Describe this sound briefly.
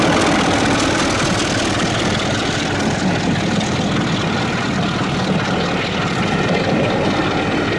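BR Class 33 'Crompton' diesel locomotive approaching and passing under power, its Sulzer eight-cylinder engine growing steadily louder.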